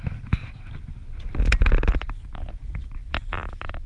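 Wind rumbling on the microphone, with knocks, scrapes and rustling from the camera being handled and moved; the loudest scrape comes about two seconds in.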